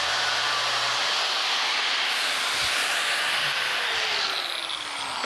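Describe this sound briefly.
Angle grinder with an abrasive cutoff wheel cutting through steel, its motor whine sagging briefly under load.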